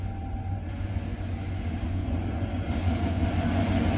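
Two diesel-electric locomotives in double-header hauling a long freight train past, the engines' deep rumble growing louder as they approach, with a thin steady high whine above it.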